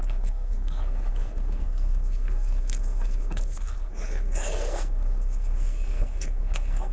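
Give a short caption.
Close-miked biting and chewing of an egg tart: many small crisp clicks and crackles from the crust.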